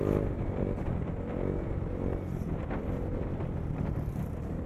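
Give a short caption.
Yamaha Mio i 125 scooter's single-cylinder engine running under way, with wind and road rumble. Its note swells and fades several times.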